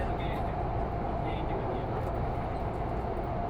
Chiang Kai-Shek Memorial Hall Station, Taipei - soundwalk
Walking into the MRT, Through the underpass, Waiting for the train platform to the MRT, Sony PCM D50 + Soundman OKM II